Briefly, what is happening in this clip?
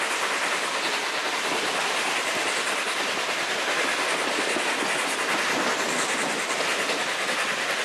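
Steam-hauled heritage train running, heard from an open carriage window: a steady rush of motion with the clickety-clack of the coach wheels over rail joints.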